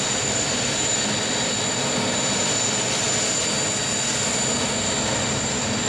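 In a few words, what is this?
diesel locomotive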